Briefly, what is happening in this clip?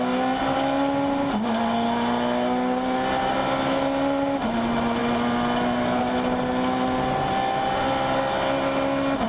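Citroën C2 R2 Max rally car's four-cylinder engine, heard from inside the cabin, running hard at high revs.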